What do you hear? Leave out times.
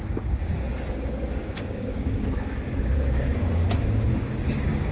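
Motor vehicle engine and road noise: a steady low rumble.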